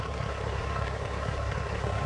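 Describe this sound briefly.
Cessna 172's piston engine and propeller running, a steady drone heard inside the cabin.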